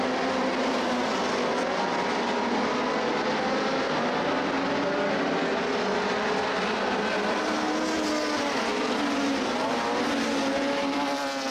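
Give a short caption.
A field of dirt-track race cars' engines running around the oval, several engine notes overlapping and rising and falling as the cars go through the straights and turns.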